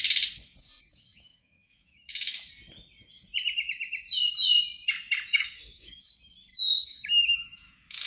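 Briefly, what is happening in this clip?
Brown-chested jungle flycatcher singing vigorously.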